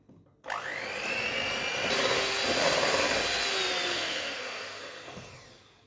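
Electric hand mixer running with its beaters in a stainless steel bowl, beating cocoa into a margarine and sugar batter. The motor whirs up to speed about a second in, holds, then winds down with falling pitch near the end.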